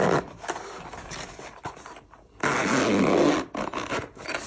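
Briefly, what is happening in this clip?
Zipper of a moulded first aid kit case being pulled open in two long runs.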